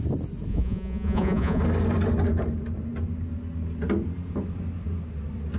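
Case wheel loader's diesel engine running as it pushes snow past, louder about a second or two in as it comes close, then easing as it moves off, with short scrapes and knocks from the bucket on the driveway.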